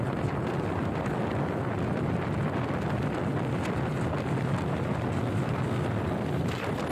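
Wind rushing over the microphone of a motorcycle riding along at speed, with the bike's engine running underneath; steady throughout.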